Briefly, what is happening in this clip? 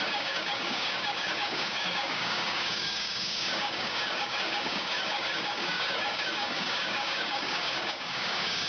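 Automatic business card cutter running as it feeds and slits a paper sheet: a loud, steady mechanical clatter and hiss made of fine rapid ticking.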